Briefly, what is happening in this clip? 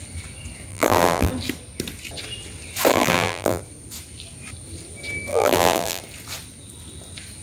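Leather cricket ball cracking off a cricket bat, with the ball bouncing on the concrete floor.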